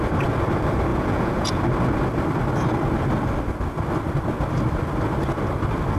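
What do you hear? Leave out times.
Car road and engine noise inside the cabin, a steady rumbling hiss with occasional light clicks and knocks.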